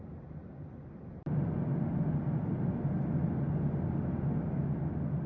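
Steady cabin noise of a Boeing 737-800 in cruise: the even rush and low rumble of the CFM56 engines and airflow, heard from inside the cabin. It jumps suddenly louder about a second in and then holds steady.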